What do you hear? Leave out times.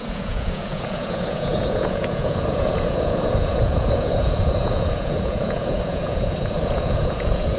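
Steady roar of an outdoor camp burner's flame under a large pot of soup at a rolling boil. A few short bird chirps come early on.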